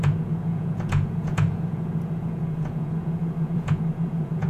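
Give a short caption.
Irregular clicks of a computer keyboard and mouse, a few at a time, over a steady low hum.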